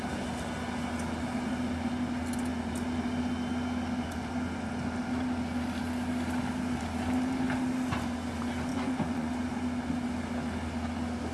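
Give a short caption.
Hyundai crawler excavator's diesel engine running steadily under digging load, with scattered sharp clanks and knocks as the bucket works the rocky soil.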